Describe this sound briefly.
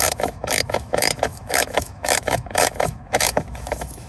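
Ratchet wrench with an 8 mm socket clicking as it drives a self-tapping screw holding the blower motor into its plastic housing.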